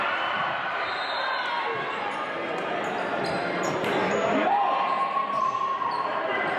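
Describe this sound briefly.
Basketball dribbled on a hardwood gym floor during a game.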